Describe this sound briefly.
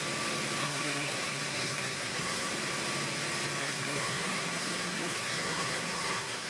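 Propeller aircraft engine droning steadily, heard from inside the cockpit, through approach and landing roll.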